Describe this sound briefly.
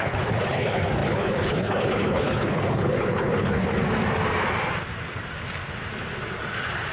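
Electric tram approaching: a hum with several steady tones.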